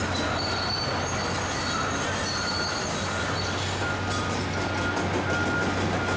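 Crawler excavator travelling, its steel tracks squealing and screeching over the steady running of its diesel engine.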